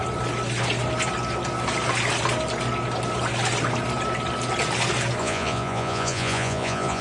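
Electrolux LAI17 17 kg top-load washing machine agitating a load of towels in low water: water sloshing and splashing over a steady motor hum, with a whine that comes and goes about once a second.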